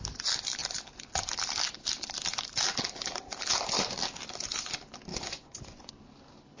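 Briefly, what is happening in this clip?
Foil wrapper of a 2013 Panini Select football card pack being torn open and crinkled by hand.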